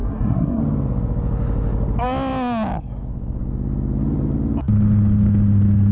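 Motorcycle engine running under way, its pitch shifting with the throttle. About two seconds in, a brief, loud sound rises and falls in pitch. The engine then climbs in pitch until an abrupt change, about four and a half seconds in, to a different motorcycle engine running with a steady, deep drone.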